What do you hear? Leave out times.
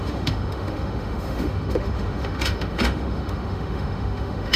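Steady low background rumble of room noise, with a few sharp clicks and knocks.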